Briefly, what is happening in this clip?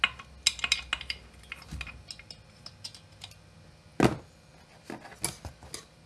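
Irregular metallic clicks, clinks and taps as hands start the cylinder screws on a chainsaw cylinder and crankcase being assembled.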